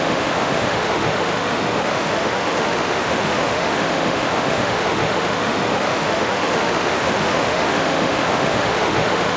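Mountain snowmelt stream rushing over rocks, a steady roar of water.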